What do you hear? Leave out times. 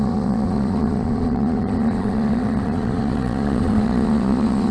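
A sailing yacht's auxiliary engine running steadily at constant speed, a low even drone, with faint wind and water noise.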